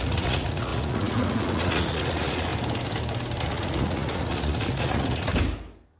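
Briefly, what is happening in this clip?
All-O-Matic chain-drive garage door opener running the door along its rail.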